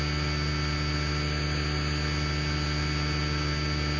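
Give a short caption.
An electric fan running: a steady hum made of several constant tones, unchanging throughout.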